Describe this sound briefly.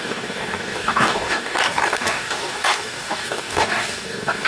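Scattered sharp metal clicks and clinks as the headlight trim ring and retaining ring are worked loose and the sealed-beam headlamp is lifted out of a 1940s Chevrolet's headlight bucket, over a faint steady hum.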